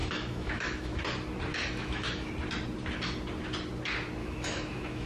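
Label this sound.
clicks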